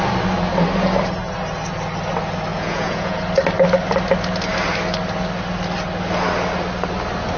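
A steady low mechanical hum, with a brief cluster of sharp wet clicks and squelches about three and a half seconds in.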